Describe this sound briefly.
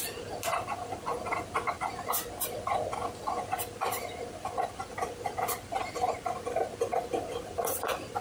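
Fine stainless-steel fountain pen nib writing on paper: a faint, scratchy feedback sound as it moves, with many small ticks as strokes begin and lift.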